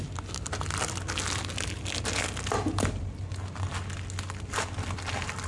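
Plastic bag of flattened green rice flakes crinkling as it is handled and opened, with irregular crackles and a few sharper clicks, the sharpest about halfway through.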